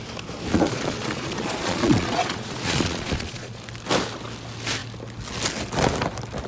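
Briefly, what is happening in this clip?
Black plastic garbage bags rustling and crinkling, with cardboard produce boxes scraping and knocking, as bags are handled and pulled out of a dumpster. A faint steady low hum runs underneath.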